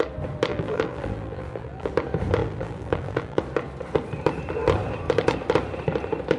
Lisbon, Portugal - Countdown to new year 2016, Lisbon
Sounds of the neighbourhood, countdown to new year 2016 and fireworks.
Lisboa, Portugal, 31 December 2015, 23:59